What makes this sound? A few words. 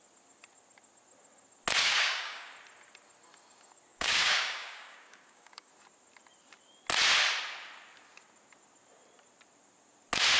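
rifle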